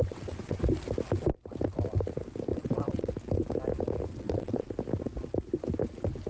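Small hand trowel and gloved hands scraping and digging through dry, gravelly soil: an irregular run of quick scrapes and crackles of loose grit, broken off briefly about one and a half seconds in.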